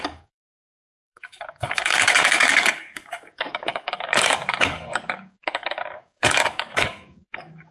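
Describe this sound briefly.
Plastic buttons and claw mechanism of a small toy ball claw machine clicking and knocking over and over as it is played, with small plastic balls clattering and dropping into the prize tray.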